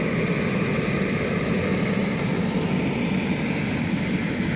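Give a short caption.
Turbine helicopter running on the ground with its main rotor turning.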